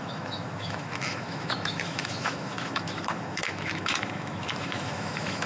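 Scattered sharp clicks and light rustling from handling tools and parts, the loudest a few clicks in the middle, over a faint steady background.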